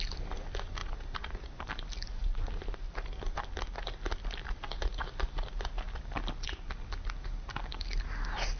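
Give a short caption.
Close-miked eating sounds of a cream-topped purple crepe cake being bitten and chewed: many short, irregular mouth clicks and smacks.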